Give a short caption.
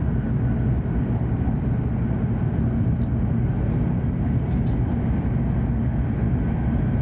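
Hokuriku Shinkansen train heard from inside the passenger cabin while running: a steady low rumble and rush of wheels and air. Over it a faint motor whine rises slowly in pitch as the train gathers speed, and there are a few faint clicks.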